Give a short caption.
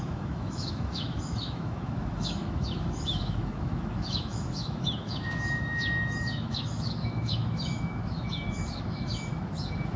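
Many small birds chirping in quick, overlapping calls, over the low rumble of wind buffeting the microphone.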